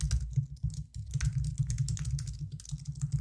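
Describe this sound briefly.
Fast typing on a computer keyboard.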